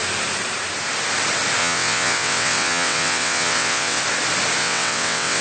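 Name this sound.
waterfall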